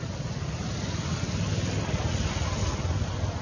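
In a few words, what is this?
ambient noise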